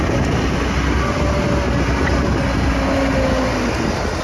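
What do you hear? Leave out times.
Claas Scorpion 741 Varipower telehandler's diesel engine running under load as it drives with a full bucket of manure, with a whine that rises and falls.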